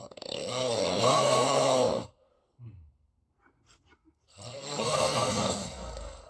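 A sleeping man snoring loudly through an open mouth: two long snores about four seconds apart with a wavering pitch, then a shorter, fainter one near the end.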